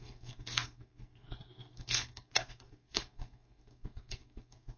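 Wrapper being torn and picked off a deck of game cards by hand, in a series of short rips and crinkles, the loudest right at the start.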